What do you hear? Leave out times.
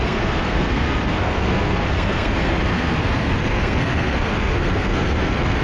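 Muddy floodwater rushing through a washed-out road and cascading over the broken edge of the pavement into the eroded gully, a steady rushing noise.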